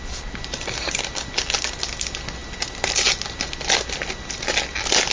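Foil wrapper of a Japanese Pokémon card booster pack crinkling as it is handled and torn open: an irregular scatter of short, faint crackles that get louder in the second half.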